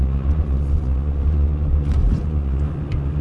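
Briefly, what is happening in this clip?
Car engine and tyre noise heard from inside the cabin while driving, a steady low hum whose engine note shifts a few times along the way.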